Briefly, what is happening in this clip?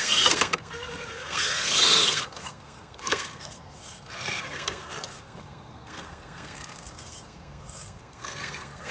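Traxxas TRX-4 RC crawler's electric motor and geared drivetrain whining in repeated bursts as it is throttled over rocks. The pitch rises and falls with each burst.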